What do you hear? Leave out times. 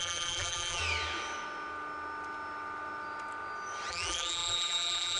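Vertical machining center spindle whining at about 5000 rpm.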